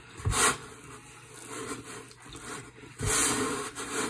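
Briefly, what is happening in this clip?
Hands kneading a dry semolina, flour and egg pasta dough on a wooden board: soft, irregular rubbing and pressing swishes as the dough is pushed and folded.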